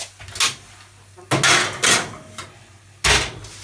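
Oven door being opened and shut as the loaf goes in: a click, a scraping clatter about one and a half seconds in, then a heavy thud as the door closes near the end.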